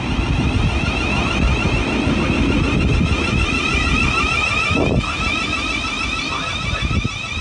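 Electric multiple-unit train running along the platform with a steady electric whine over a heavy rumble of wind on the microphone. There is one sharp knock about five seconds in.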